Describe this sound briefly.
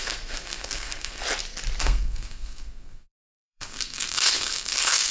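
Foil trading-card packs crinkling as they are handled and stacked, with a few sharp clicks.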